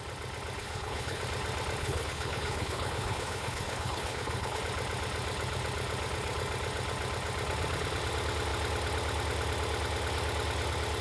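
2011 Ford Escape's 2.5-litre inline-four engine idling roughly with a steady low, pulsing note: it is misfiring on cylinder one.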